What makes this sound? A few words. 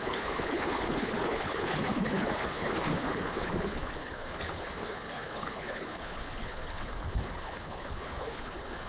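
river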